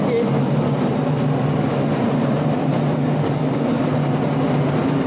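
A loud, steady mechanical hum with a constant low drone.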